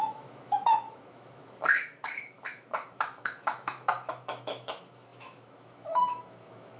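African grey parrot vocalizing: two short squeaky calls, then a louder call followed by a fast run of about fourteen sharp clicks at roughly five a second. Another short call comes about five and a half seconds in.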